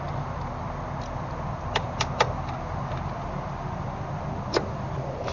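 A few light clicks from small bolts and the plastic rear cowl of a motorcycle being handled: three in quick succession about two seconds in, one near five seconds and one near the end, over a steady outdoor hiss.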